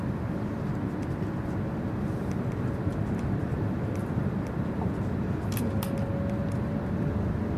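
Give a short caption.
Cabin noise of an E5 series Shinkansen pulling out of a station.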